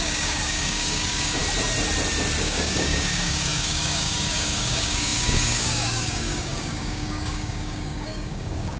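Handheld electric angle grinder running with its disc against a metal rod, a steady high whine over grinding noise. About six seconds in it is switched off and the whine falls away as the disc spins down.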